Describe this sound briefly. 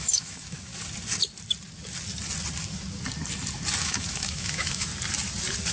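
Dry straw and leaf litter rustling and crackling close up as monkeys shift about on it.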